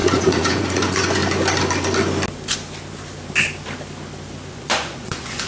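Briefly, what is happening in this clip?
Small clicks and scrapes of a screw-on cap being turned onto a stainless steel travel bottle, over a steady low hum.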